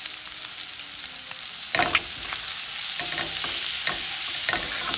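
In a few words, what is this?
frying pan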